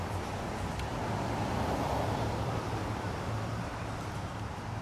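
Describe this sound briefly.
Street traffic.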